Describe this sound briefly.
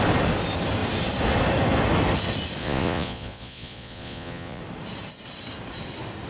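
Intermodal freight train's container well cars rolling past close by, steel wheels rumbling and clacking on the rails with high-pitched wheel squeal.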